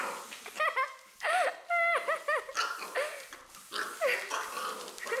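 Pembroke Welsh Corgi puppy barking at a broom: a string of short, high-pitched yaps, some coming in quick runs of two or three.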